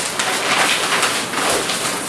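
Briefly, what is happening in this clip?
Crinkling and rustling of packaging and nylon stuff sacks as gear is crammed into a bicycle seat bag, with a few soft handling thumps.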